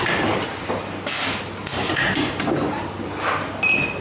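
Champagne bottling and labelling line running: glass bottles knocking and clinking together as they move through the labeller and around the rotary table, with steady machine clatter. A short hiss a little over a second in, and a brief ringing clink near the end.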